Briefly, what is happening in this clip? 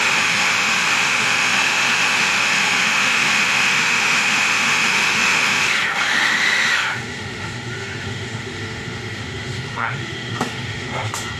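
Electric hand blender on a beaker jug running, blending milkshake into a banana and protein paste.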